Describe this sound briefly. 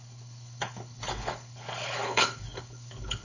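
Small plastic track parts being slid along and knocked against an aluminium curtain-track rail.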